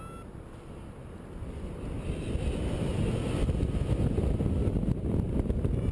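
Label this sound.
wind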